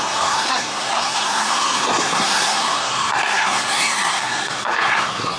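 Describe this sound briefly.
1/10-scale four-wheel-drive electric RC cars racing, their motors whining and repeatedly rising and falling in pitch as they speed up and slow down through the corners.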